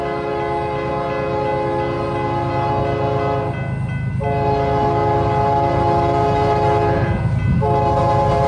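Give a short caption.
Union Pacific freight locomotive's air horn blowing a series of long blasts with short breaks, over the low rumble of its diesel engine.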